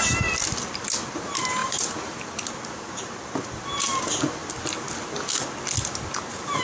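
Pet cats meowing for the chicken: four short, high, bending calls spread over the stretch. Sharp clicks and crackles of hands picking at food on a foil-lined plate fall between the meows.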